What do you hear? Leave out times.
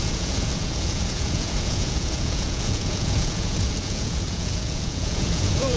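Heavy rain pelting a moving car's windshield and roof, heard from inside the cabin as a steady hiss over the low road and engine noise.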